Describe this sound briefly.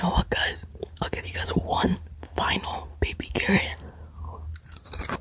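Crunchy chewing of raw baby carrots close to the microphone.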